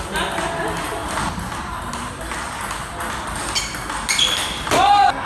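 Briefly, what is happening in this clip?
Table tennis rallies: a celluloid ball clicking back and forth off rubber-faced bats and the table top. A few short, loud, high-pitched squeals rise above the clicks.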